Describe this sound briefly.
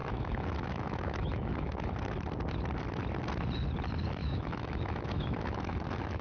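Wind buffeting the microphone of a camera mounted on a moving car's roof, with steady low road and traffic rumble underneath.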